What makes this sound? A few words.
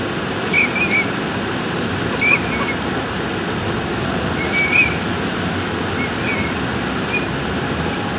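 duck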